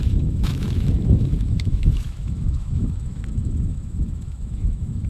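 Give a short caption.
Footsteps and handling crackling through dry corn stubble in scattered sharp crunches, over a low, gusting rumble of wind on the microphone.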